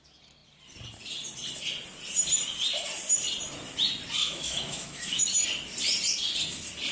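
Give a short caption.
Gouldian finches calling.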